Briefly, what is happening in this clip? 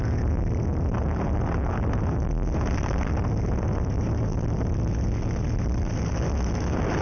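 Jump plane's engine droning steadily in the cabin.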